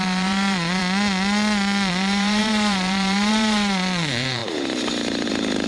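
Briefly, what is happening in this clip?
Two-stroke chainsaw cutting into a tree trunk in a felling cut.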